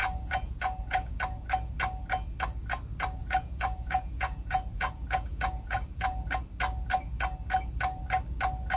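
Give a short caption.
Ticking of a Seiko Corona Bi-Tone hand-wound mechanical alarm clock: its escapement runs in a rapid, perfectly even tick-tock, each tick with a slight metallic ring.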